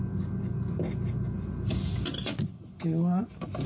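Steady low hum of the running refrigerator, its fan on. About two seconds in come a few light clicks of handling, and a short murmured vocal sound follows near the end.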